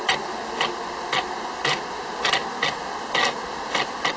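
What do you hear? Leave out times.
Autofocus drive of a Tamron 90mm F2.8 Di macro lens hunting for focus.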